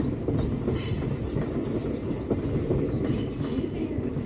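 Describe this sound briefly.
Passenger coaches of an express train rolling past: a steady rumble of wheels on the rails, with a few brief high-pitched wheel squeals.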